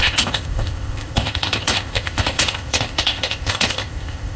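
Typing on a computer keyboard: a quick, irregular run of key clicks as a line of code is entered.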